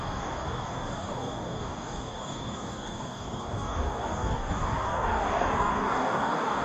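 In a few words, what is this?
insects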